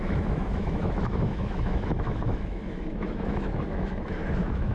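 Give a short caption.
Specialized Turbo Levo electric mountain bike ridden down a rough dirt trail: a loud, steady rumble of tyres and rushing air with short rattling knocks from the bike.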